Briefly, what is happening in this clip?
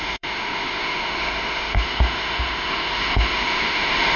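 Whitewater rushing around a kayak running a rapid, with many irregular sharp slaps and knocks against the boat.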